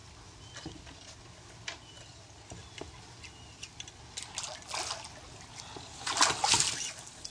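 Hooked sheepshead splashing at the surface beside a kayak as it is reeled in, with the loudest splashes about two-thirds of the way through, over light water lapping and small scattered clicks.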